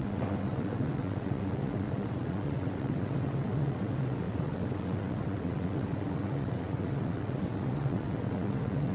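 Burmeister & Wain's Diesel Engine No. 1, a 40-horsepower single-cylinder diesel from 1904, running steadily with a loud, even mechanical noise.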